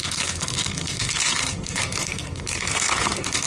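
Foil wrapper of a hockey card pack being torn open and crinkled by hand, in two bouts of crackling.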